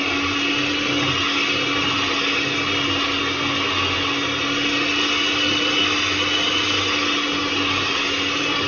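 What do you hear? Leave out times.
Electric mixer whipping cream until fluffy, its motor running steadily.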